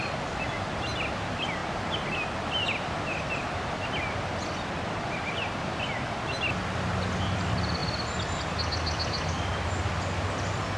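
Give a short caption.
Swollen Chippewa River floodwater rushing steadily, with small birds chirping repeatedly over it.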